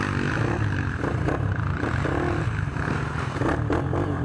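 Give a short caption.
Enduro dirt bike engine revving up and down in repeated bursts under load, as the bike is worked up a muddy creek bank and over a fallen log.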